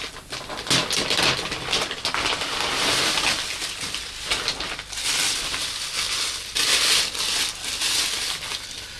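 Packaging crinkling and rustling as a football shirt is pulled out of it by hand, with a sharp click about a second in.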